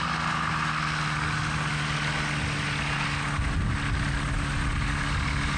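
Steady drone of a small propeller aircraft's engine running, with a brief low rumble about three and a half seconds in.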